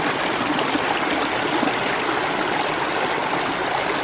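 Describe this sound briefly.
Low wind rumble on the microphone, dying away.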